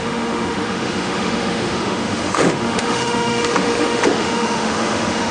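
Electric fan running with a steady hum. A knock about two and a half seconds in is followed by a few lighter clicks.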